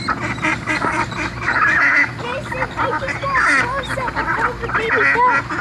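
Birds calling at a pond: a series of short, pitched calls, loudest about two, four and five and a half seconds in, from the ducks and flamingos gathered there.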